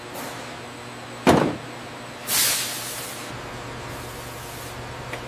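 Workshop sounds: a steady electrical hum, a loud thud about a second in, then a short hiss of released air that fades over about a second. A couple of faint clicks follow near the end.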